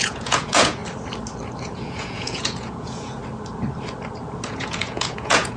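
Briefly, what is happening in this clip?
Close-up eating sounds: chewing and crunching of salad.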